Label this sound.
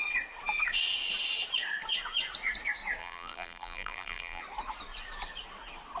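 birdsong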